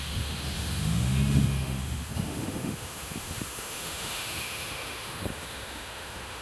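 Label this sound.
vehicle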